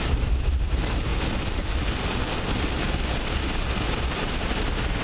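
Torrential rain pelting a slowly moving car, a steady hiss of rain and spray over a low road and engine rumble, heard from inside the cabin.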